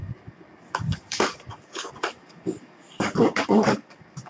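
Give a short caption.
Plastic DVD and Blu-ray cases being handled and moved about in a box.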